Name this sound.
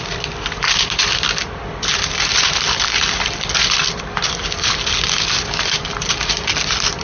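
plastic bag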